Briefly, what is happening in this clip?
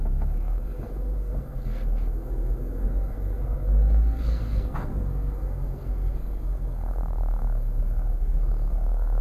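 A car's engine and road rumble heard from inside the cabin while driving, a steady deep rumble that swells and eases a little.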